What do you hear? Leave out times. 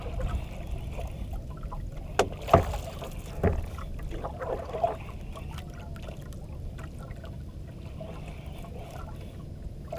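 Steady low rumble of wind and water around a small banka outrigger boat at sea.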